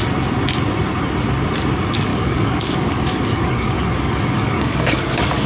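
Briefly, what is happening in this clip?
Kitchen scissors snipping through raw pork slices: a run of short, sharp snips.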